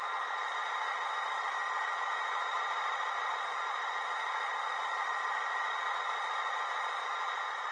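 Model Class 57 diesel locomotive's factory DCC sound decoder playing the engine idling steadily through a pair of small tablet speakers, with a steady high whine over the engine note.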